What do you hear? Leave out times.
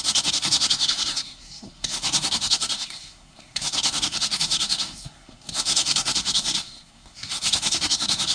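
Hand-drill fire making: a wooden spindle spun back and forth between the palms, grinding in the notch of a wooden hearth board.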